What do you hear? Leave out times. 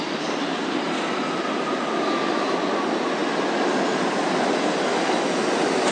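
R62A subway train pulling into an underground station.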